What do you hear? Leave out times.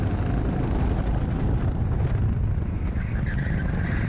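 Rental go-kart engine running at racing speed, with heavy wind buffeting on the microphone.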